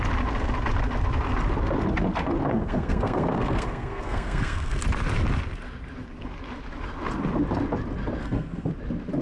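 Wind buffeting a helmet-mounted action camera's microphone as a mountain bike descends a dirt trail, with tyres crunching over gravel and the bike clattering over bumps. It eases a little past the middle, then rattles again as the tyres roll onto a wooden boardwalk near the end.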